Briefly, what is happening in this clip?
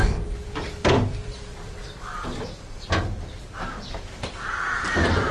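Metal clanks and bangs as a passenger carriage's hinged step plate and folding stairs are lowered at the door.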